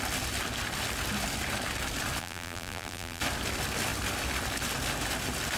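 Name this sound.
hiss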